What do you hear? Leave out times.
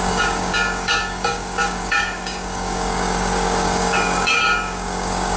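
Cheap Chinese CUT40 plasma cutter cutting through the steel wall of an argon bottle: a steady arc hiss.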